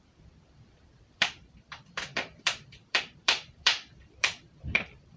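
Plastic water bottle with the water inside mostly frozen, crackling and clicking as it is tipped up and gripped to drink from it. About ten sharp, irregular clicks come over roughly three and a half seconds, starting a second in.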